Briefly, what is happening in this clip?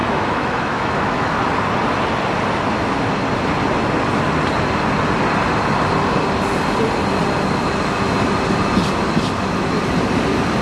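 Diesel-electric freight locomotives, a G class leading a B class, running steadily as they approach with a heavy train, the engines' low drone underneath the rumble.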